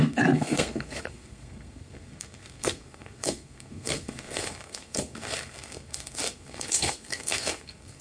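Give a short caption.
Hands stretching, poking and pressing glitter slime, making many short sharp pops and clicks in quick clusters with pauses between.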